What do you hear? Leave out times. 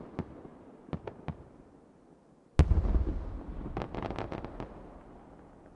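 Aerial firework shells bursting.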